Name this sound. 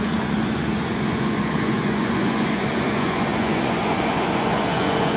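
truck engine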